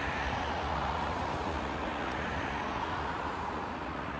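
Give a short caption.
Boeing 787-9 Dreamliner's twin Rolls-Royce Trent 1000 turbofans at take-off power during the take-off roll and lift-off.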